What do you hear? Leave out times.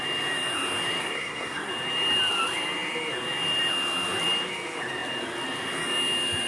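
Hoover Blade+ cordless stick vacuum running on carpet: a steady high motor whine over rushing air.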